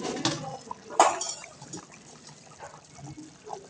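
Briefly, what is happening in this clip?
Chicken curry gravy bubbling at a full boil in a steel kadai, with small pops from the bubbles.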